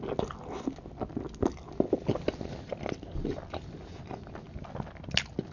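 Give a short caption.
Close-miked chewing of a spoonful of Montreal smoked meat poutine, with many wet mouth clicks and smacks.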